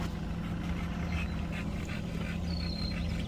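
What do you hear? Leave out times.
Outboard motor idling with a steady low hum.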